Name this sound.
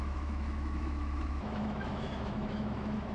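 tractor engine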